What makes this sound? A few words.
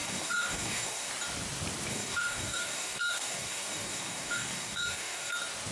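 bell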